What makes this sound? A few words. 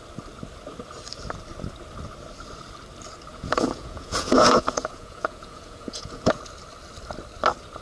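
boat motor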